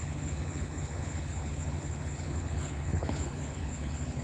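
Outdoor ambience: a steady low rumble under a faint, steady high-pitched insect trill. A couple of faint knocks about two and a half seconds in as the handheld phone is moved.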